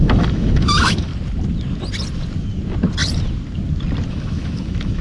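Water splashing and sloshing against the side of a kayak as a striped bass is held alongside and towed through the water to push oxygen over its gills, with a few brief splashes over a steady low rumble.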